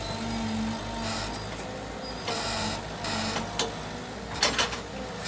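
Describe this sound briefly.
Small tracked excavator's diesel engine running steadily, its note dipping and rising as the hydraulics take load, while the bucket churns wet concrete mortar in a steel mixing box. Several sharp metallic clanks sound as the bucket knocks against the box.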